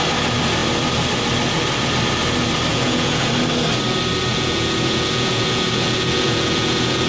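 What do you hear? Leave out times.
Belt grinder running with a 36-grit belt as a hardened, heat-treated steel knife blade is ground against it.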